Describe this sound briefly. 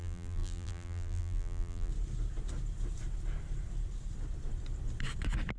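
Keys jangling with knocks and clatter as a car door and its interior are handled.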